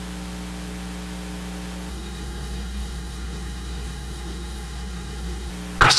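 Steady electrical mains hum with a low buzz and hiss, unchanging throughout.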